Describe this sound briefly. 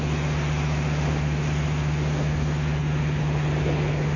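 A boat's engine running at a steady low drone, heard on board, with wind noise on the microphone.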